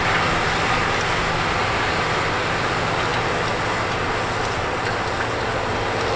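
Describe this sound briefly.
Case IH Quadtrac 540 tractor's diesel engine running steadily under heavy load, pulling a ripper and disc harrow through the soil.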